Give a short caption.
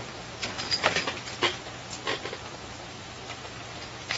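Coax jumper cable being picked up and handled: scattered light clicks and knocks of its metal connectors.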